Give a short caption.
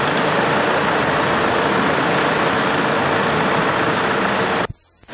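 Steady hum of street traffic picked up by the camcorder microphone.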